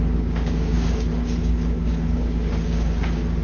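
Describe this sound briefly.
Steady low hum of a room air conditioner.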